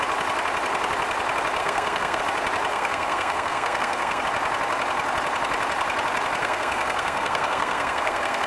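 Diesel engine running steadily with an even, rapid clatter.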